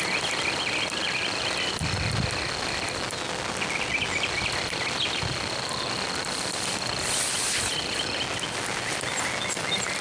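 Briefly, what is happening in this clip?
Outdoor ambience: insects trilling on one steady high note that stops and starts, with birds chirping now and then and a few sharp clicks.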